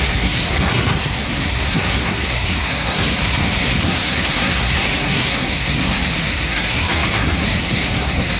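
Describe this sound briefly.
Komatsu PC210LC hydraulic excavator's diesel engine running under load while the bucket digs into broken stone, with scattered knocks and rattles of rock against the bucket and the pile.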